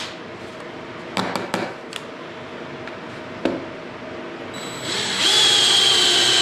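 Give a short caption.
DeWalt cordless drill driving a 3/8-16 tap into the holes of a 3D-printed PLA bracket, tapping threads. The motor whines in repeated short runs that speed up and slow down.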